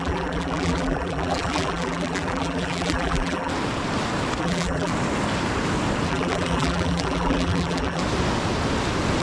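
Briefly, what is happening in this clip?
Rushing whitewater around a sit-on-top kayak being paddled through a rapid: a steady, loud churning, with wind and water noise on the camera's microphone.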